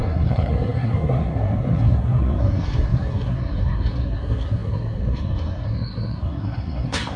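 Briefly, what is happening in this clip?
Diesel railcar running on jointed single track and slowing as it pulls into a station.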